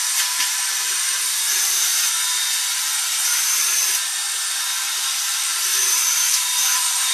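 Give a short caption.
Xiaomi Mi Robot Vacuum Mop Essential running on a tile floor, its suction fan and brushes making a steady airy whine with a few faint high tones.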